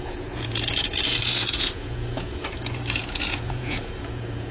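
Small metallic clicks and a short scraping rattle about a second in, as screws are handled and driven back into a cassette deck's metal case.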